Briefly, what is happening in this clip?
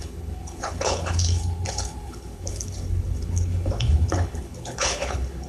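Hands rubbing a wet homemade seasoning paste into a raw beef shoulder roast: irregular short wet smacks and clicks over a faint low hum.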